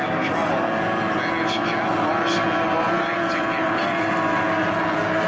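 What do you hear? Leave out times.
Outboard engines of SST-60 tunnel-hull race boats running flat out at racing speed. Several steady, high engine tones overlap in a continuous drone.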